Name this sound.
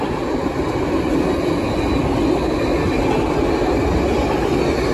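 steam train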